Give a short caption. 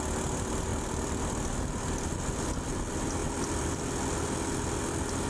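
A go-kart's small engine, driving through a torque converter, pulls hard from a standstill.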